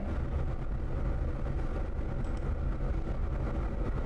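Steady low background rumble in a small room, with faint indistinct voices.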